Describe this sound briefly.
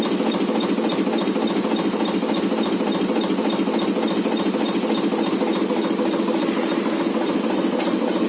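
Board-chopping machine running steadily: an even, continuous mechanical hiss with a steady hum beneath it.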